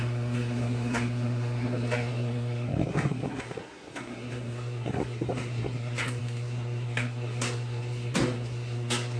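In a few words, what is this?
laundry machine door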